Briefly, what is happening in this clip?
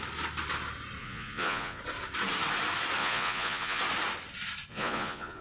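Plastic sacks and bags rustling and crinkling in uneven surges as they are shifted and pulled aside, with a few sharp knocks.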